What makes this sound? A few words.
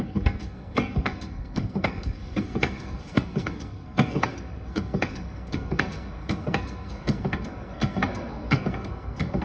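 pulley puller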